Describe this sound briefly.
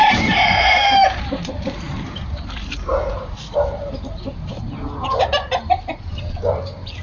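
Domestic chickens.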